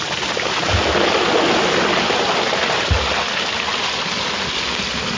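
Water gushing steadily out of a tipped plastic drum into a tank, carrying a mass of stinging catfish (shing) fry with it. Two short low thumps come through the pour.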